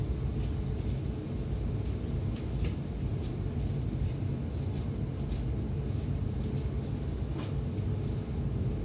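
Steady low rumble of a commercial kitchen extraction hood fan, with a few sharp metallic clicks and taps scattered through it.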